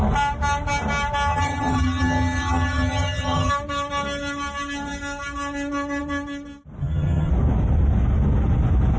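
Semi truck air horn sounding one long, steady blast of about six seconds, starting just under half a second in and cutting off abruptly; after it, a steady low rumble.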